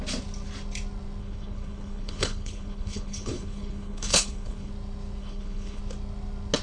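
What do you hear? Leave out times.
Gloved hands handling cardboard Panini National Treasures trading-card boxes: a scatter of short clicks and taps.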